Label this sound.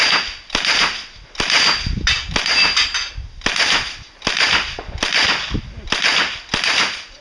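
gunshot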